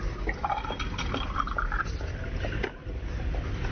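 A drink being poured into a glass, with light clinks.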